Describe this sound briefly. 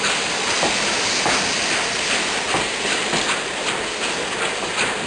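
Train running on rails.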